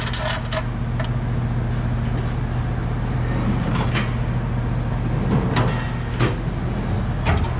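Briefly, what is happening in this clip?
Machinery running with a steady low hum, with scattered metallic clanks and knocks.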